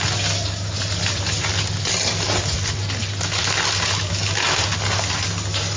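Plastic tortilla bag crinkling and rustling as it is handled and opened, with louder crackles about one and a half, three and a half and four and a half seconds in.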